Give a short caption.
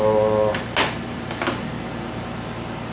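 Steady low room hum.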